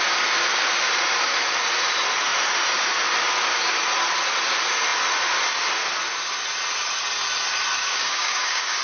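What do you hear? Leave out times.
Woodmaster thickness planer running steadily with a hum as a white oak slab feeds through.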